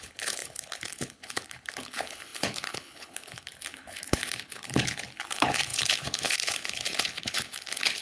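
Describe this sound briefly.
Clear plastic shrink wrap being torn open and peeled off a DVD case: continuous crinkling with many small, sharp crackles.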